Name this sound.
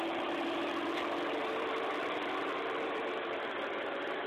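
tractor mower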